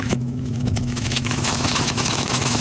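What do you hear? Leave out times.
Stacks of Philippine peso paper banknotes being flicked through and counted by hand: fast crisp paper flicks and rustling, over a steady low hum.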